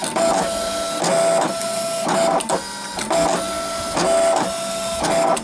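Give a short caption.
Brother ScanNCut cutting machine at work: its motors whir in short stop-start moves as the blade carriage and mat travel, cutting out paper pieces. The pitch of the whine changes from move to move, with small clicks between them.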